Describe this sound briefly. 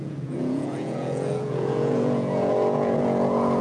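Car engine revved hard over and over.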